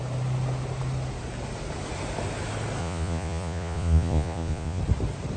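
Rushing water of a rain-swollen creek in flood, with wind buffeting the microphone. A steady low hum runs under it through the first half.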